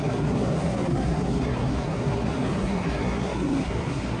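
MBTA Blue Line subway train moving along the station platform: a steady low rumble of wheels and motors that eases slightly near the end.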